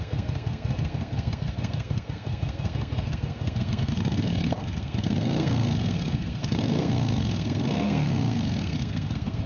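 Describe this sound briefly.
Yamaha Drag Star XVS 1100's air-cooled V-twin, breathing through Silvertail K02 aftermarket mufflers, starting up at once and settling into a steady idle.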